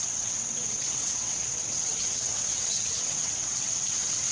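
Forest insects droning steadily as one continuous, even, high-pitched buzz.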